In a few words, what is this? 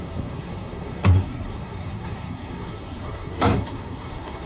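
pickup truck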